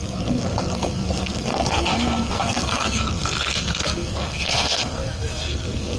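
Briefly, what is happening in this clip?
A puffed poori being handled and torn apart by hand.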